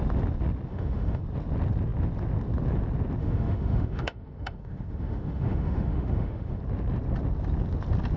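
Wind buffeting the microphone on a sailboat under way, a loud steady rumble throughout. About halfway through it drops out briefly, with two sharp clicks.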